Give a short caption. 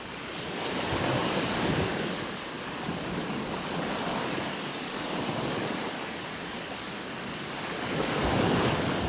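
Small sea waves breaking and washing up a sandy beach.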